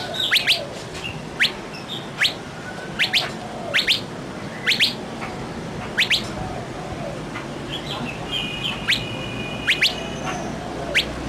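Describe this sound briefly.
Birds chirping.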